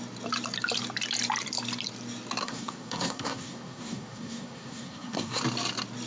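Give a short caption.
Orange juice poured from a plastic jug into a plastic tumbler over ice: quiet trickling liquid with a few sharp clicks and knocks scattered through it.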